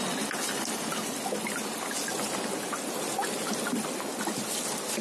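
Gill net being hauled by hand over the side of a small boat: water trickling and dripping off the wet net, with small scattered taps and knocks.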